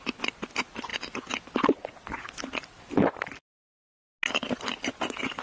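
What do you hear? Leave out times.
Close-up eating sounds: a person biting and chewing crunchy food, in quick irregular crunches with a few louder bites.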